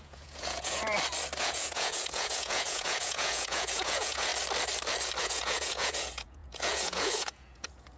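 Pull-cord manual food chopper being yanked again and again, its blades spinning and rasping in the bowl as they chop live maggots into mush. A run of rapid pulls lasts about six seconds, then after a short break there is one more burst.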